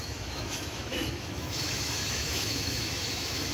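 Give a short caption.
Freight train hopper cars rolling past: steady steel wheel-on-rail rumble with repeated clicks as the wheels cross rail joints and a high wheel squeal at times.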